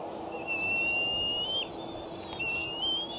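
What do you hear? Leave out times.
Bald eagles calling at the nest: a long series of high, thin chirping whistles.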